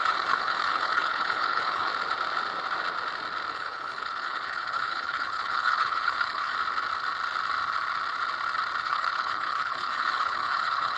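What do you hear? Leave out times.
Steady, muffled running noise of a motorcycle on the move, heard through a bike-mounted action camera: engine and wind mixed together, with little deep rumble.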